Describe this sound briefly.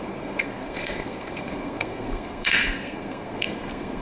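Scattered light clicks and taps of small plastic parts being handled on a workbench while an LED spotlight driver is reassembled.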